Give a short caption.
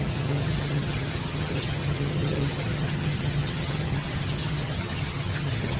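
Steady rain falling.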